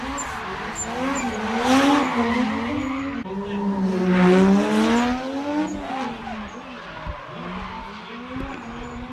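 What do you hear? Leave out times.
Two drift cars sliding sideways in tandem: the engines rev up and down, and the tyres squeal.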